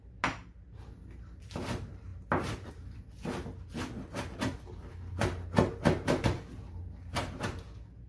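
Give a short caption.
Knife chopping green onions on a wooden cutting board: quick sharp taps in irregular runs, with short pauses between runs.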